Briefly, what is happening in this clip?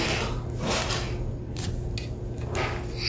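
Small handling sounds of diamond painting: soft taps and clicks as a drill pen picks up resin drills and presses them onto the canvas.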